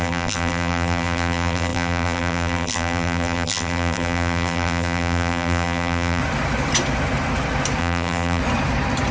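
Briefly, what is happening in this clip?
Semi-truck tractor's diesel engine idling steadily, a continuous low drone. A scattering of short sharp clicks rises over it.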